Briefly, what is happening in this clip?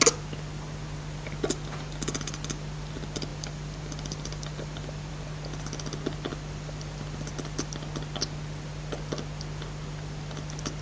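Domestic cat chattering.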